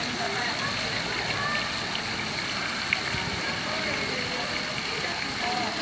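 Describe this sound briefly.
Public fountain's cone-shaped jet splashing steadily into its round stone basin, a continuous rush of falling water, with distant voices faintly behind it.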